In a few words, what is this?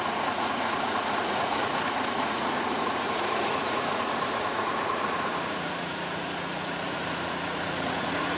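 crane engine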